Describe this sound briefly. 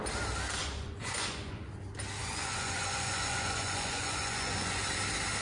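Small power drill with a buffing attachment cleaning old gasket off the engine's sump mating face.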